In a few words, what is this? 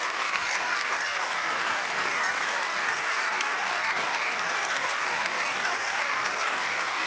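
applause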